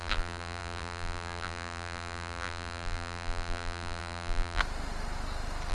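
Steady low rumble of handling noise from a camera carried by someone walking, with a few faint, sharp clicks spaced roughly a second apart.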